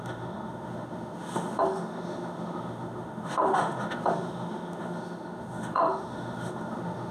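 A kitchen knife clinking against a dish four times while raw beef liver is trimmed, the loudest clink about five and a half seconds in, over a faint steady hum.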